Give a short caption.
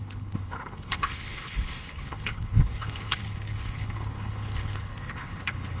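Hand tools clicking and clinking on metal while a car's A/C compressor and its clutch are worked on, with scattered sharp knocks over a low, uneven hum.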